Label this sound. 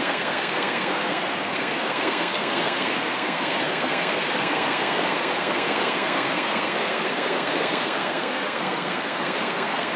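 river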